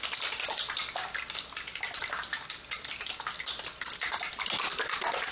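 Olive-oil and apple-cider-vinegar honey-mustard dressing sloshing inside a small lidded glass jar as it is shaken by hand to mix, a faint, rapid, irregular splashing that gets a little louder near the end.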